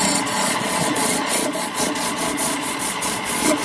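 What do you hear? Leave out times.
Wood being worked on a lathe: a tool rubbing and scraping against the spinning wood over a steady hum.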